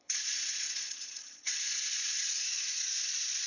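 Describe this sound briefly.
Feigao 540 brushless motor in a 1:8 Thunder Tiger conversion driving its pinion and spur gear, with a loud rapid ratcheting clatter.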